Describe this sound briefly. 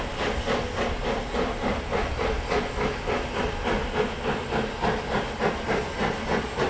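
Steam locomotive BLJ 5 Thor hauling its train shortly after leaving a station: a steady, rapid run of exhaust beats over hissing steam.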